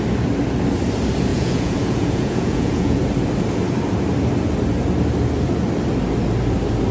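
Steady, loud industrial machinery drone with a low hum.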